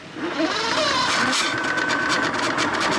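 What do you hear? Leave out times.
Two-stroke Yamaha outboard motor coming up to speed.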